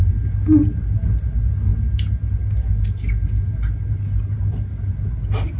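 A person chewing a mouthful of food eaten by hand, with scattered short mouth clicks and smacks over a steady low hum.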